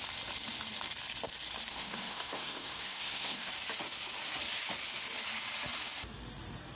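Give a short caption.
Food sizzling in hot oil in a metal kadai.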